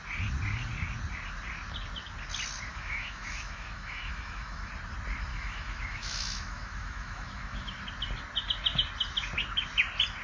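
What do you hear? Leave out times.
Birds calling around a pond, faint.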